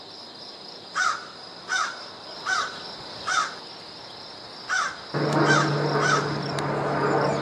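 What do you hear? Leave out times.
A bird cawing in runs of two to four harsh caws over a steady high insect-like buzz.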